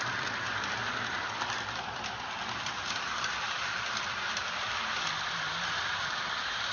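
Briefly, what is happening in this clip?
Lionel O-gauge M7 subway train running on FasTrack.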